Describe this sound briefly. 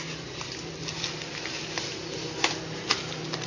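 Hands handling a plastic car phone mount and its cardboard and paper packaging: a few light clicks and rustles.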